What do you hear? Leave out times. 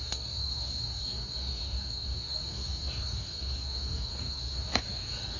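Steady, high-pitched trill of a night insect chorus over a low rumble.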